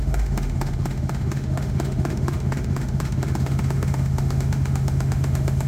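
Ground fireworks going off in a rapid, even string of sharp bangs, about eight or nine a second, over a steady low drone.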